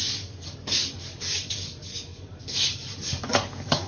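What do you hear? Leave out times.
Rustling and clattering of plastic bags and dishes on a table, in repeated short scrapes and crinkles.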